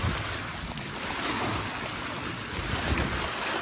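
Small waves washing steadily onto a gravel lakeshore, with wind buffeting the microphone in uneven low rumbles.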